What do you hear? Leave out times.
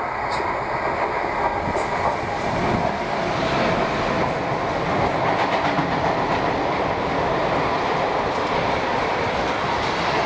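A freight train of swap-body wagons behind a class 253 electric locomotive passes at full speed close by. The wheels make a steady, loud rumble on the rails with a clickety-clack.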